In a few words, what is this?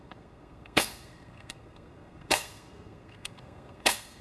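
BB gun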